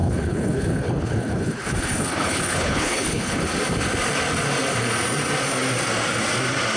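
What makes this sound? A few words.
model helicopter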